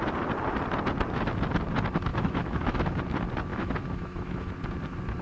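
Speedboat running at speed over the water, with heavy wind buffeting the microphone. A quick run of slaps from the hull on the water comes about one and a half seconds in.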